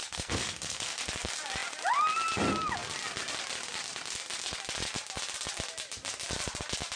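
Fireworks crackling and popping in a dense, rapid stream. About two seconds in, a brief high tone rises, holds and falls.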